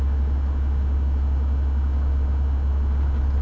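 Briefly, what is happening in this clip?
Steady low drone of engine and road noise inside a heavy vehicle's cab cruising at motorway speed.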